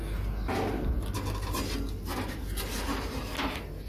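Handling noises as a foil-wrapped piece of wood is put into a toaster oven: a soft knock about half a second in, some scraping, and a single sharp click near the end.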